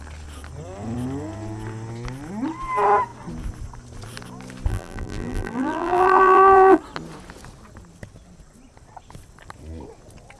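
Cattle mooing: two long moos, each rising in pitch, the second one louder and held before it cuts off sharply, then a faint short call near the end.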